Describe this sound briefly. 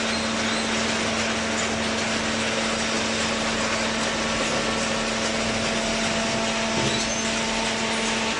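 Hydraulic waste-paper baler running.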